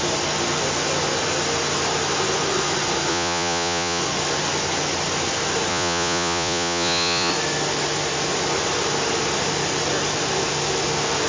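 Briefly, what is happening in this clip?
Hitachi Seiki HG630 horizontal machining center running, with a steady whir and hum from its pumps and fans. Faint rising and falling motor whines come as the spindle head traverses between positions.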